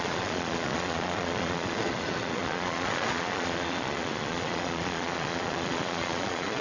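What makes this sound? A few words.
freight train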